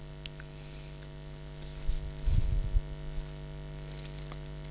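Steady electrical mains hum with faint hiss on the recording microphone, a couple of faint clicks, and a low muffled bump between two and three seconds in.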